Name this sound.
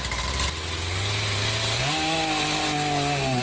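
chainsaw engine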